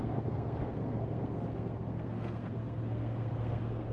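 Pickup truck driving at highway speed, heard from inside the cab: steady road and tyre noise with a constant low engine hum.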